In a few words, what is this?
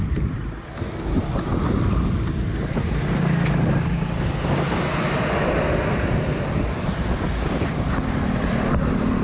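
wind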